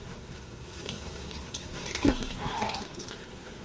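Water dripping and trickling off a wet rabbit's soaked fur into a plastic tub as it is held up to drain, with small handling clicks and one dull thump about two seconds in.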